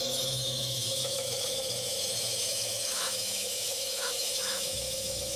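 Eerie horror-film score: a sustained drone with one held tone over a steady hiss, and a few faint short blips in the middle.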